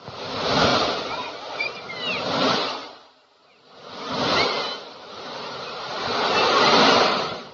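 Rushing water of a shallow rocky creek below a waterfall, swelling and fading twice and almost dying away between, with a few short high chirps over it.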